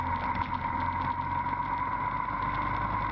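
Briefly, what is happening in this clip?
Motorcycle engine running steadily at road speed, a constant drone with no change in pace.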